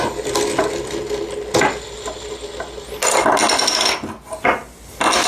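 Small metal parts of a 3D printer's bed-leveling assembly being handled as the leveling wheels come off: faint clicks and scrapes, then two bursts of bright metallic clinking and jingling in the second half.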